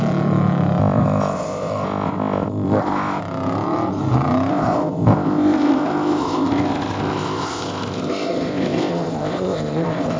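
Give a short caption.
Off-road race trucks' engines revving hard as they race past over rough dirt. The engine note keeps rising and falling with the throttle, and more than one truck is heard in turn.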